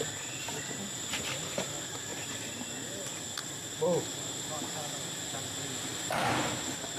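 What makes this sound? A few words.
rooster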